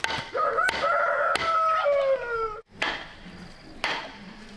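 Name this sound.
rooster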